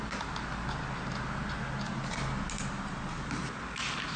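Small scattered clicks and taps of a spatula working white filler paste into a gilded wooden frame's moulding and against a plastic bottle cap, over a low steady hum. The sharpest click comes about four seconds in.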